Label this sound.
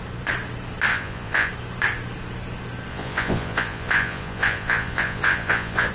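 finger snapping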